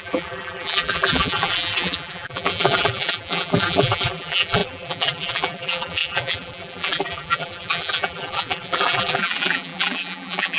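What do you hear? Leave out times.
Tiling work.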